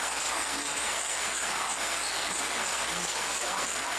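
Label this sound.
insect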